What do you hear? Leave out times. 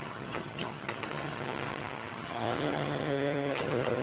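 Foosball table in play: the hard plastic ball cracks sharply against the rod-mounted players and the table walls, in a few quick clusters of knocks, with the rods rattling.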